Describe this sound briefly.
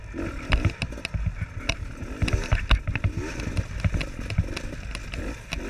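Dirt bike engine running at low revs on a steep, rocky downhill trail, with constant rattling and knocking from the tyres, chassis and suspension over loose rocks.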